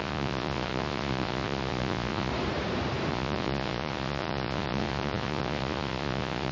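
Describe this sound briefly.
Steady rush of a fast-flowing river running over rocks and small rapids, an even, unbroken noise.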